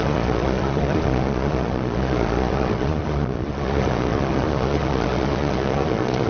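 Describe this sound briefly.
Boat engine running at a steady drone while the boat cruises, with wind noise on the microphone.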